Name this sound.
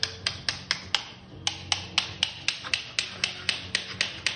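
surgical mallet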